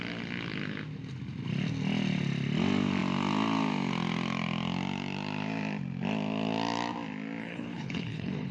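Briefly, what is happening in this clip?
Honda XRM underbone motorcycle engines revving on a dirt track.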